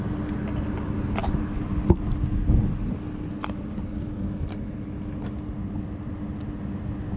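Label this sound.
package handling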